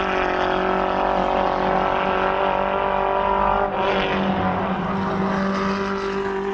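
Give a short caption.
Formula F1600 single-seater race car engine running at high, steady revs.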